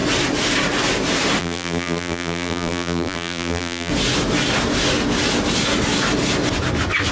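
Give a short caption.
A cloth rubbing wood wax into wooden deck boards in repeated strokes, with a few sharp clicks along the way.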